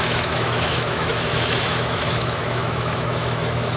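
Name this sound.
ambient hum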